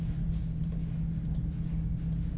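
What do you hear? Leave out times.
Steady low hum, with a few faint clicks scattered through it.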